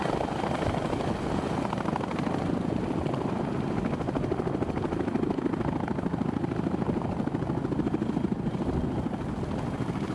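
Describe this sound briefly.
Boeing Vertol CH-46 Sea Knight tandem-rotor helicopters running close by: steady rotor and turbine noise.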